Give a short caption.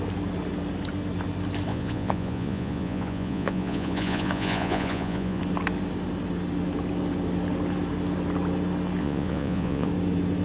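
Steady low drone of a running motor, like an idling boat engine.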